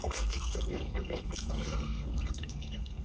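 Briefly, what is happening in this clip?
Close mouth sounds of people eating chicken curry and rice by hand.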